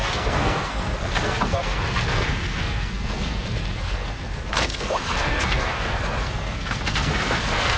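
Wind buffeting the microphone on a boat at sea, over a steady low rumble, with water sloshing and gusting in short surges throughout.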